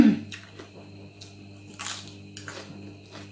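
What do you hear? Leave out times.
Close-miked eating sounds of a meal of rice and fresh raw greens eaten by hand: chewing with many small faint clicks.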